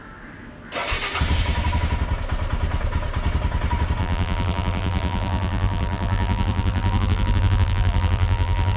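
Royal Enfield Himalayan's single-cylinder engine started on its electric starter about half a second in, catching almost at once and settling into a steady idle with an even pulse. This is the first start after an oil change, idling to circulate the fresh oil.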